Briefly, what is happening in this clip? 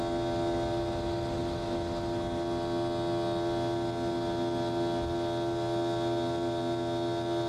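Boeing 717's rear-mounted Rolls-Royce BR715 turbofan at high thrust during the takeoff roll, heard from a cabin seat beside the engine: a loud, steady drone with a strong hum and many steady whining tones.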